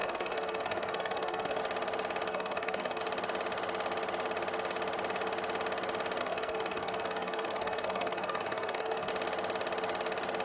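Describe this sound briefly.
8mm film projector running: a steady mechanical whir that does not change.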